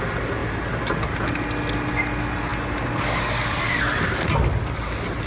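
Super Stripper 170 cable stripping machine running with a steady hum while a thick copper cable is fed through it and its jacket slit, with scattered clicks and one louder knock about four and a half seconds in.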